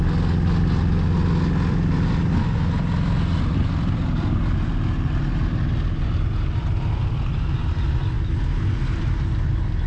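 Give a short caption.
Wind rushing over the microphone of a camera carried on a moving bicycle, a steady loud buffeting with a heavy low rumble.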